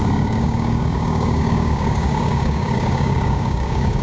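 Motorcycle engine running steadily while the bike is ridden along, mixed with road and wind noise.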